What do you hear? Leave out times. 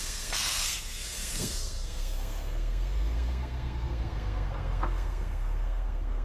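A heavy truck's diesel engine idles with a steady low rumble, under loud bursts of compressed-air hiss from the truck's air brake system.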